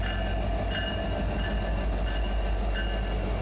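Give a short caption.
Norfolk Southern diesel freight locomotives pulling a train of oil tank cars approach and pass.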